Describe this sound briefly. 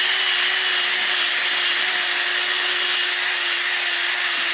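DeWalt Atomic cordless drill spinning a wire wheel brush against an aluminum boat hull, scrubbing the bottom clean before sealing. The drill holds one constant speed: a steady motor whine over the hiss of wire bristles on metal.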